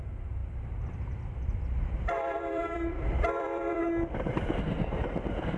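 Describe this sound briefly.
An approaching NJ Transit commuter train sounds its cab-car horn.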